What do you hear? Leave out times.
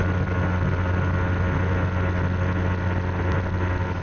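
Kingfisher Fastwater jet boat's engine running steadily at speed, heard from inside the enclosed cabin over the hiss of water rushing past the hull.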